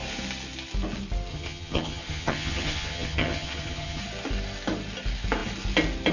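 Chopped onion frying in hot oil in a kadhai, sizzling steadily, while a metal spatula stirs it and scrapes the pan several times.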